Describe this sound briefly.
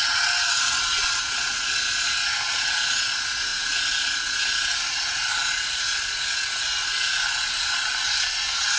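Sejoy cordless three-head rotary electric shaver running with a steady buzz as it is worked over the chin.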